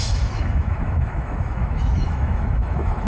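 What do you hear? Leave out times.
A TaylorMade SIM driver striking a golf ball off the tee.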